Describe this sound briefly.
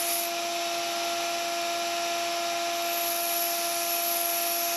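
Grizzly belt sander running with a steady motor hum, while a steel Wüsthof kitchen knife blade is drawn across the moving belt in repeated passes.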